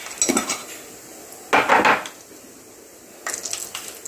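Kitchen utensils clinking and clattering against a pan as dry spices are added: a few short clusters of clicks, with the loudest clatter about two seconds in.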